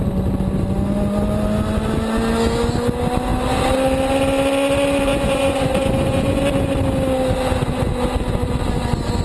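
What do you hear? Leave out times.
Suzuki GSX-R750 inline-four engine running hard at high, fairly steady revs, its pitch climbing slowly with a few brief breaks.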